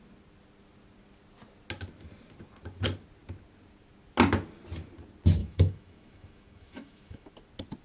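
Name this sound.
handling parts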